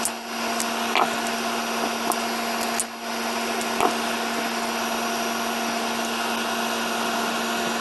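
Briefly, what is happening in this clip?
Scissors snipping cardboard and small cardboard pieces being handled: scattered sharp snips and clicks at irregular intervals, over a steady low background hum.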